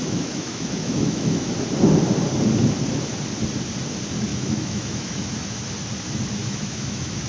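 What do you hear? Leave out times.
Steady heavy rain hissing down.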